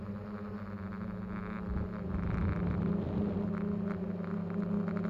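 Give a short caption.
Electric motors and propellers of an X450 radio-controlled aircraft, heard from its onboard camera: a steady buzzing hum whose pitch steps up and down with the throttle.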